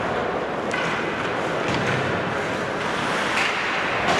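Ice hockey game noise in an arena: a steady hiss of skates on the ice and background din, with sharp knocks of sticks and puck about a second in and again near the end.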